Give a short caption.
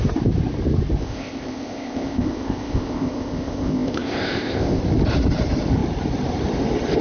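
A Class 153 single-car diesel railcar arriving at a station platform, with its Cummins underfloor diesel engine and its wheels on the rails growing steadily louder as it approaches and draws alongside.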